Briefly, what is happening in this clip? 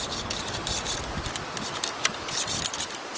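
Cleaning rod being pushed and pulled through a Browning Gold Hunter semi-automatic shotgun barrel.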